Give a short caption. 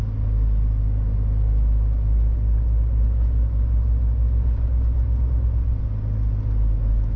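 Heavy truck's diesel engine running, a steady low rumble heard from inside the cab.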